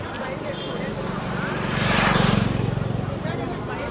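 A motor vehicle passes by on the street, rising to its loudest a little past the middle and fading away, over a faint murmur of people talking.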